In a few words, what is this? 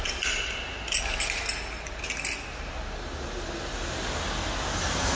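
metal jingling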